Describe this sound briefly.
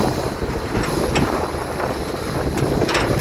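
Car tyres rumbling and crunching over a dry dirt track, with the heavily loaded car trailer behind rattling and knocking over the bumps.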